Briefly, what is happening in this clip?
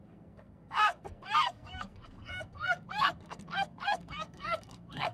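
Foxes calling.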